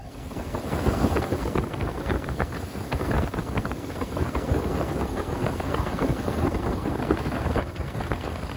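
Wind buffeting the microphone and water rushing and spraying past the hull of a speedboat running at speed, with the Mercury outboard motor running underneath. The gusting starts abruptly at the beginning and stays loud and uneven throughout.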